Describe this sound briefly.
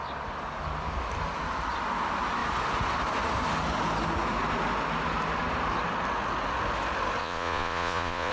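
Road traffic passing.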